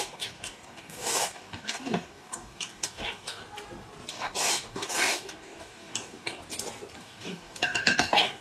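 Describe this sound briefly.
Noodles slurped from a soup bowl in repeated short hissing pulls, with chopsticks clicking against the ceramic bowl.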